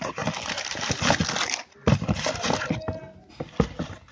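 Tissue paper and a cardboard shoe box rustling and crinkling as a flip-flop slipper is unwrapped and lifted out, with a short pause about two seconds in.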